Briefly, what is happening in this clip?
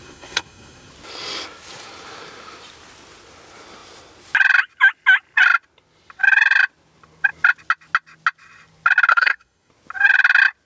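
Wild turkey toms gobbling again and again: loud, rapid rattling calls, some single and some in quick runs.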